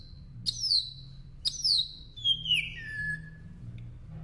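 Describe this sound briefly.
Caged northern mockingbird singing, repeating each phrase several times before switching to a new one. First come groups of quick rising whistled notes.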